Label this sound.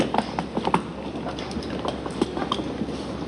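marionette footsteps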